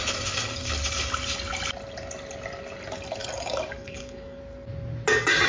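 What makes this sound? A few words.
pouring water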